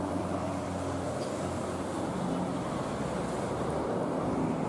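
Steady engine and road noise of a bus crawling in slow traffic, with a low engine hum that thins out about a second in.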